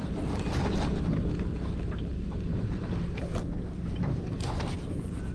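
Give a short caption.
Steady low rumble of wind and water around a small boat on open water, with a few light knocks and clicks.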